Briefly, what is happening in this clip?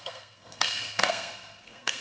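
Skateboard tricks on flat ground.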